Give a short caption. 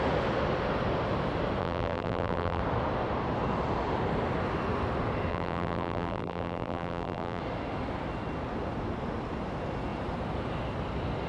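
Four-engine Airbus A340-600 with Rolls-Royce Trent 500 engines passing low overhead on final approach.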